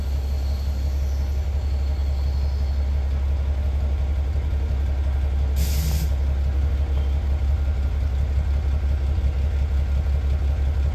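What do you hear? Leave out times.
Passenger coaches of a departing express train rolling past, wheels clattering over rail joints, with a high wheel squeal as they take the curve.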